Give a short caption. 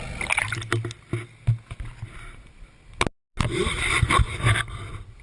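Water slapping and splashing against a small aluminium fishing boat, with knocks from handling, as a largemouth bass is landed by hand at the gunwale.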